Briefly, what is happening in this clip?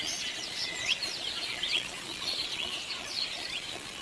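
Many small birds chirping, a dense chatter of short, high overlapping calls that goes on without pause.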